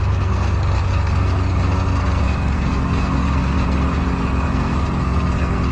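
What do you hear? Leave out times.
Snowmobile engine coming off speed.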